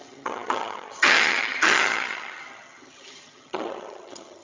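Hammer blows on the planking of a wooden boat under construction: five sharp strikes at uneven intervals, the two loudest about a second in and just after, each ringing on for a moment after the blow.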